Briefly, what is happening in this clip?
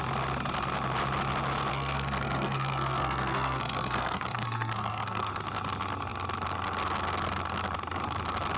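Kymco Quannon 125cc motorcycle engine running while riding, its pitch shifting a few times with speed, over steady wind and road noise.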